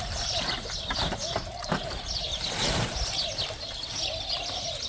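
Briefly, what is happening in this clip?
Small birds chirping over and over, high and short, against faint voices, with a few sharp knocks.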